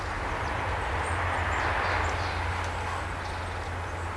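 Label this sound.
outdoor ambience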